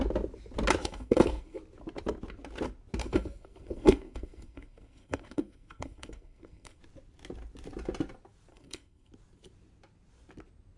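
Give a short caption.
Tomica Buzz Lightyear spaceship toy case being handled, its plastic body and folding wing panels knocking, clicking and rustling irregularly.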